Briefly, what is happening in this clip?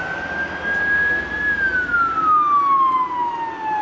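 Siren of an approaching fire and rescue van, growing louder.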